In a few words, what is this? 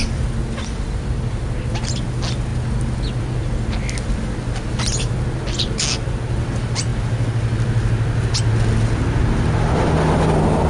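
vehicle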